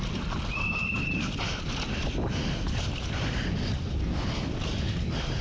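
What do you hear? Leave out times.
Downhill mountain bike descending a dry dirt trail at speed: wind rushing over the camera microphone, tyres rumbling on dirt, and the bike's chain and frame rattling in a constant stream of knocks.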